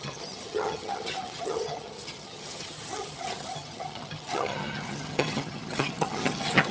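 A dog barking several times, about once a second. In the second half come sharp knocks and metallic clatter.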